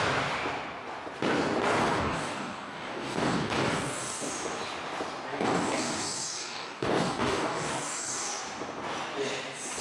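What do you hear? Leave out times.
Boxing gloves punching focus mitts.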